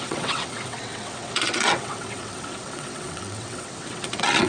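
A quiet sailing yacht under sail, with a short run of rattling clicks from the deck gear about one and a half seconds in and a brief swish near the end.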